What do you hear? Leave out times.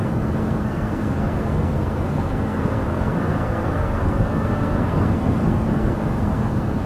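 Yamaha MT-15's 155 cc single-cylinder engine running steadily at cruising speed in fifth gear, heard from the handlebars with wind rushing over the microphone.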